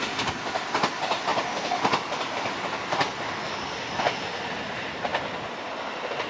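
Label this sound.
train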